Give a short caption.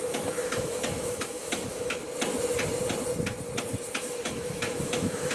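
Ravenglass & Eskdale Railway diesel locomotive Douglas Ferreira running slowly on approach, its engine giving a rapid, regular knocking over a steady hum.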